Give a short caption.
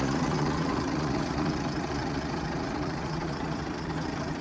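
Volvo G88 truck's diesel engine idling steadily.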